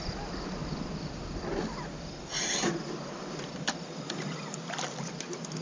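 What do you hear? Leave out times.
Hooked fish splashing as it leaps out of the water at the surface.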